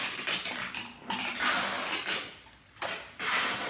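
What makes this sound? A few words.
hand work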